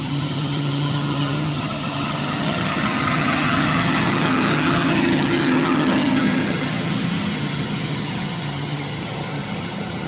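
An engine passing by, steadily humming, growing louder to a peak about halfway through and then fading away.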